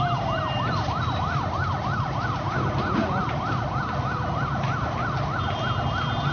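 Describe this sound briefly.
Several emergency-vehicle sirens sounding at once.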